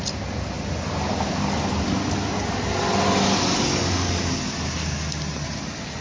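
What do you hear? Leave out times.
A car driving past.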